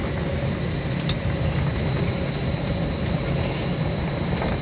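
Airliner cabin noise heard from a passenger seat while the plane taxis: a constant low rumble with a thin high whine on top.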